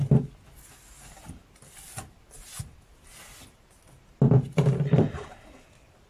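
Cured epoxy resin disc knocked and set down on a tabletop: a few knocks at the start and a louder cluster about four and a half seconds in, with a paper towel brushed over the table in between.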